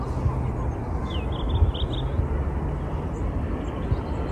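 Low steady outdoor rumble with a small bird's quick run of about half a dozen high chirps, about one and a half seconds in.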